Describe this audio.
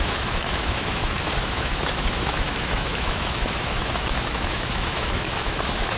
Soundscapes > Nature
2025 09 08 05h00 Gergueil in combe de poisot - Vorest valley ambience
Subject : Ambience recording of the forest. Inside a "combe" (bottom of valley) forest. Microphone was under a bolder/rock with a tree ontop a few meters from the path. Date YMD : 2025 September 08, 05h00 Location : Gergueil 21410 Bourgogne-Franche-Comté Côte-d'Or France. Hardware : Zoom H2n XY mode. Small rig magic arm. Weather : Rain. Processing : Trimmed and normalised in Audacity. Zoom was set at 6gain, added a little in post. Notes : Nothing of significance, I don't hear many animals sadly. There is a thunderstorm and heavy rain in the recording.
ambience, 21410, combe, downpour, H2n, Tascam, Gergueil, rain, valley, nature, ambiance, Zoom, night, forest, field-recording, France, country-side, XY, Cote-dor, rural